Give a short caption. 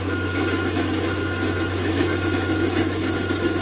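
Diesel heavy equipment working at the far edge of the field.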